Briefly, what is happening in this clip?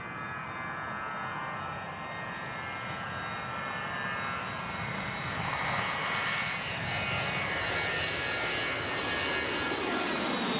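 A-10 Warthog jet flying low past, its engine whine and rumble building up.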